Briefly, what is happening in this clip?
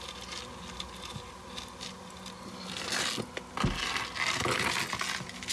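Metal chain necklaces being handled and untangled.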